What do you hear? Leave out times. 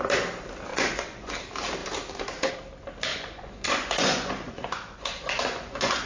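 A glossy plastic snack pouch crinkling and crackling as it is handled, torn open at the top and pulled apart, in many irregular crackles.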